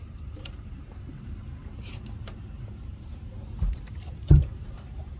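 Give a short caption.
A puppy eating vegetables from a plate: scattered small clicks of chewing and mouth sounds.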